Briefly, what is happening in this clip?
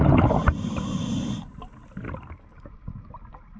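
A scuba diver breathing through a regulator underwater.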